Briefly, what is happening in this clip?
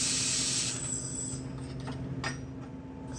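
Handheld fiber laser welder with automatic filler-wire feed welding carbon steel.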